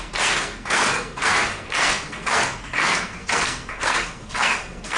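Hands clapping in a steady rhythm, about two claps a second.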